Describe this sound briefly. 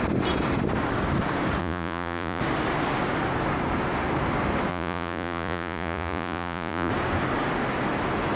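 Steady hum of distant road traffic picked up by a compact camera's built-in microphone.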